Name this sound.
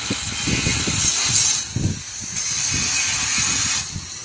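wind, hammer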